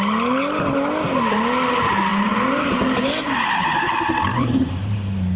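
Turbocharged straight-six engine of a Toyota Supra with a T67 turbo, its revs rising and falling over continuous tyre squeal while doing donuts. A little before the end the squeal stops and the engine settles to lower, steadier revs.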